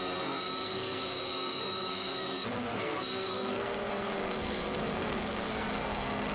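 Quadcopter drone's electric motors and propellers whining steadily in flight, the pitch shifting briefly at the start and again about two and a half seconds in as the motors change speed.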